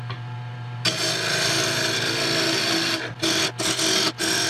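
Harbor Freight benchtop mini wood lathe running with a steady hum. About half a second in, a bowl gouge starts cutting into the small spinning teak bowl, a loud rough scraping hiss of wood being hollowed out. The cut breaks off briefly a few times near the end as the tool comes off the wood.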